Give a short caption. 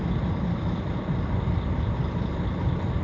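Steady low rumbling background noise, with no distinct sounds over it.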